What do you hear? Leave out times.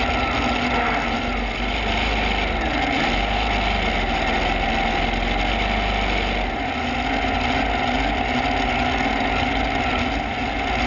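Supercharged engine of a modified pulling tractor idling steadily.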